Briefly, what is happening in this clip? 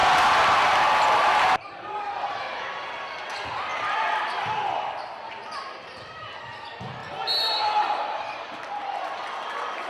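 Basketball game sound in a gymnasium: crowd voices and shouts over ball bounces and sharp knocks on the hardwood.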